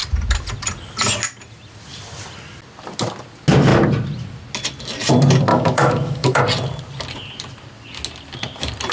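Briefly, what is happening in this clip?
Irregular metallic clicks, knocks and short rattles of a muzzleloading rifle and its loading gear being handled between shots.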